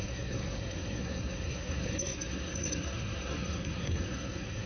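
Small metallic clinks from a dog's collar ring and tag: one sharp clink about two seconds in and a fainter one shortly after. A soft bump about four seconds in, over a low steady rumble.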